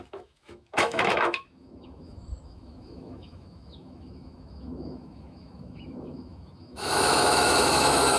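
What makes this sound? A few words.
power saw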